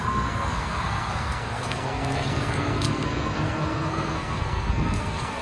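Jeep on the move: a steady low rumble of engine and road noise.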